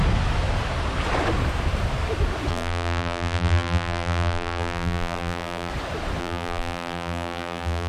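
Wind buffeting the microphone over the steady rush of river water spilling over a low weir.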